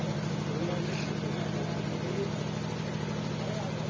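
Steady low engine-like hum, with faint voices talking in the background.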